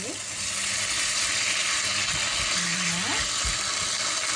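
Chicken and pineapple pieces in red curry sauce sizzling steadily in a nonstick wok over high heat. They are stirred with a plastic spatula, which knocks lightly against the pan a few times.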